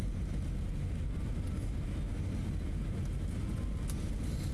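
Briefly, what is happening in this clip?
Cabin noise of an Airbus A320 over the wing, heard through its landing: a steady low rumble of engines and airflow.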